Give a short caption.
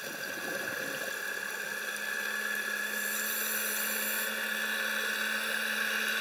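Underwater sound of a scuba diver breathing through a regulator.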